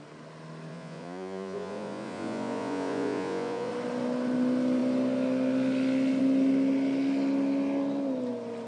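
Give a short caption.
Yamaha 115 hp oil-injected two-stroke outboard motor running at speed as the boat passes.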